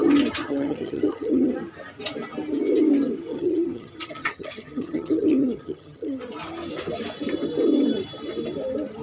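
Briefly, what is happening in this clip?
Several caged ringneck doves cooing, low rolling coos overlapping almost without a break. A few sharper clicks and short chirps sound above them.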